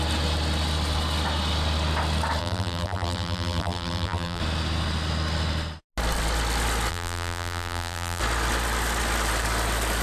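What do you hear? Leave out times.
John Deere 9520 tractor's diesel engine working as it pulls a chaser bin.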